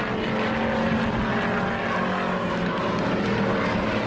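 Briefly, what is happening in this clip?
Engines of several hobby-class pickup race trucks running at speed around an oval track, their pitch rising and falling as they pass and as they lift and accelerate.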